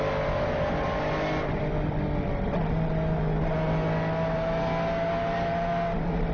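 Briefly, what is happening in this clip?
Aston Martin 6.0-litre V12 of a Lola-Aston Martin B09/60 Le Mans prototype, heard from inside the cockpit at racing speed. The engine note climbs through the gears, its pitch rising in each gear and dropping back at each upshift.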